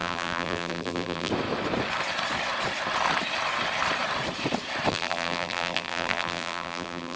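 Cyrusher Ranger electric bike ridden over a bumpy dirt woodland trail: steady tyre and running noise with irregular knocks and rattles over bumps. A grating comes from the front wheel, which the rider suspects is the brake caliper rubbing on the rotor.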